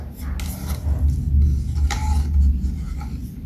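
Nikon DR-5 angle viewfinder being screwed into and turned on a Nikon F2's eyepiece: light scraping, rubbing and a few small clicks of handling, over a low rumble of the camera being held.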